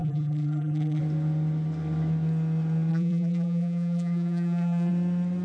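A Boeing 777-300ER's GE90-115B turbofan engine heard from inside the cabin over the wing: a loud steady drone whose pitch rises slowly and evenly throughout, as the engine spools up.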